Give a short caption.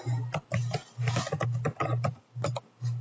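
Computer keyboard keys tapped in irregular bursts, with a few sharper single clicks.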